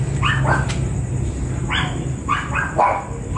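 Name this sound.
dog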